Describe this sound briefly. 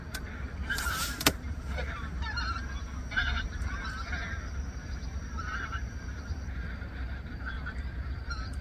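Large flocks of migratory waterfowl flying in overhead, many birds calling at once in short overlapping honking calls.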